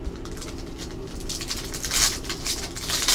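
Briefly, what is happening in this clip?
Foil-wrapped trading-card pack and cards being handled.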